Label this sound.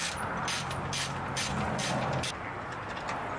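ratchet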